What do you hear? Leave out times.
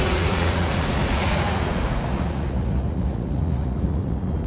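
Quadcopter's brushless outrunner motors (T-Motor MT4006) and propellers running in flight, a steady buzz that wavers in pitch as the throttle is adjusted to hold a hover. Wind noise on the microphone runs underneath, and the sound breaks off sharply several times where the shots change.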